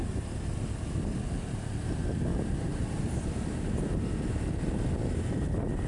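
Motorcycle riding along a road: a steady rumble of engine and road noise, with wind buffeting the microphone.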